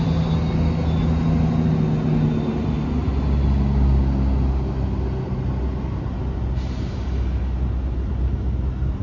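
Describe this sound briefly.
Train sounds at a station platform.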